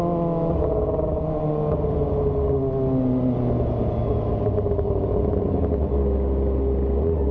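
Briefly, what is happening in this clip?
Kawasaki ZX-25R's 250 cc inline-four engine running loud through a straight-piped GP-style exhaust as the bike slows down.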